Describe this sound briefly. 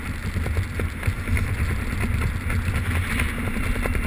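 Wind rushing over a skydiver's camera microphone: a steady low rumble with a hiss over it.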